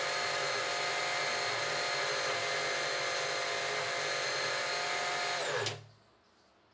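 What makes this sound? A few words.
mixer grinder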